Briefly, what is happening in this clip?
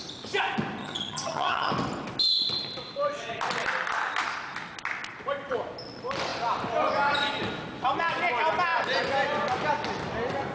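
Basketball bouncing on a hardwood gym floor during play, with players' voices and calls echoing around the gym.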